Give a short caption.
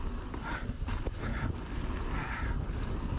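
Mountain bike ridden fast down a rough bike-park enduro trail: wind rushing over the microphone with a steady rush of tyre noise and constant rattling and knocking as the bike goes over roots, rocks and jumps.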